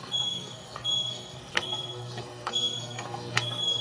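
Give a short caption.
An LG F1222TD washing machine's control panel beeps at each press of its spin-speed button as the spin setting is stepped through.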